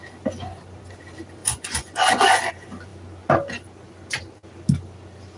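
Kitchen knife cutting through raw chicken wing skin and joint on a wooden cutting board: one scraping rasp of the blade a little past one and a half seconds in, and a few light taps and knocks of blade and meat against the board.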